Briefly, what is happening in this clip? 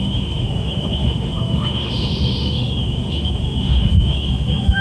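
Canada geese honking now and then, about five short calls spread through, over a steady high-pitched chorus and a low wind rumble.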